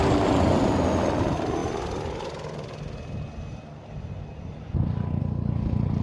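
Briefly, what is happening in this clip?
Eurocopter Tiger attack helicopters flying past, rotor and turbine sound.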